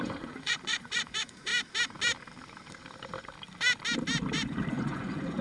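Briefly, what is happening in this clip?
Scuba diver's breathing underwater.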